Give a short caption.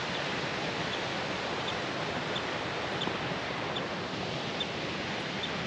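Steady rushing of a mountain creek.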